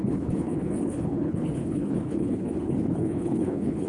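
Chalk writing on a chalkboard: faint scratching with a few light, sharp taps as the chalk strikes the board.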